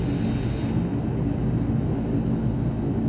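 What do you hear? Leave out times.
Turboprop airliner's engines and propellers droning steadily, heard from inside the passenger cabin as the plane taxis after landing.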